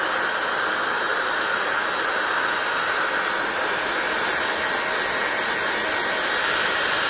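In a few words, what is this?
hair dryer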